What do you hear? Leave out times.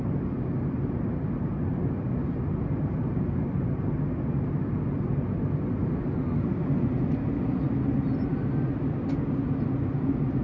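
Steady cabin drone of a Boeing 737-900ER in cruise, heard inside the cabin at a window seat beside its CFM56-7B turbofan engine: a constant low hum with a hiss of airflow over it.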